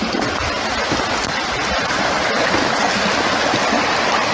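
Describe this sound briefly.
Shallow rocky creek flowing steadily over stones.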